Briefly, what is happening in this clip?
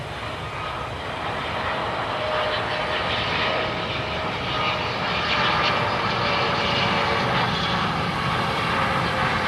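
Jet airliner's engines passing, with a steady whine whose pitch slowly falls.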